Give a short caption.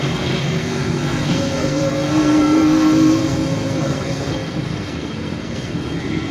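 A steady din of road traffic.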